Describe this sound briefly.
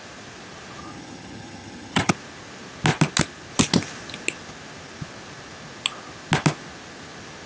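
Scattered clicks of a computer mouse and keyboard: single clicks, quick pairs and short clusters.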